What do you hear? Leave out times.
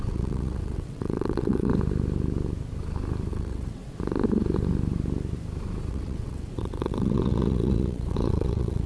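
Domestic cat purring.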